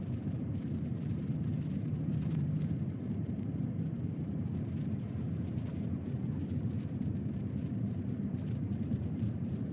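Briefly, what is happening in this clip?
Semi-truck driving on a country road: the diesel engine running steadily under tyre and road noise.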